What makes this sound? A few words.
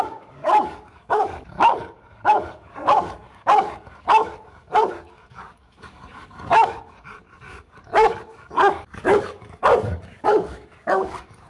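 dog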